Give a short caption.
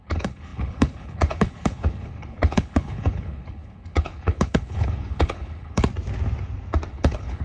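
Aerial fireworks going off.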